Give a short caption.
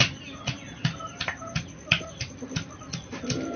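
Irregular sharp taps and clicks of a knife chopping shallots on a wooden block while vegetables are cut by hand, with small birds chirping.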